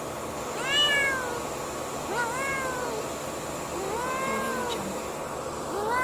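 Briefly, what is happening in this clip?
Young tabby kitten meowing repeatedly.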